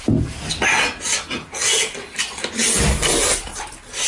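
Slurping and eating of hot and sour sweet-potato noodles: several separate noisy slurps, with a short low thump about a third of a second in.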